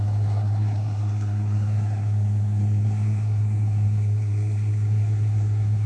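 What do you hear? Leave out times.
Bored-out 350 small-block Chevrolet V8 (a 355) in a 1974 Datsun 260Z idling steadily, an even exhaust note that holds the same pitch and level throughout.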